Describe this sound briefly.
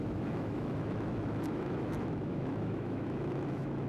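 Dirt-track race car engine running hard under racing load, heard onboard and very loud. Its note rises and falls as the throttle is lifted and reapplied through the turns.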